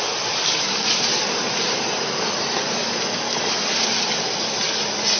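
Outdoor forest ambience: a steady hiss with a low, even insect buzz that comes in about half a second in and holds, and a few faint ticks.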